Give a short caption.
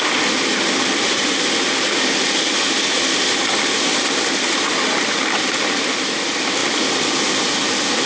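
Heavy driving rain in a storm: a dense, steady hiss that swells and eases slightly with the gusts.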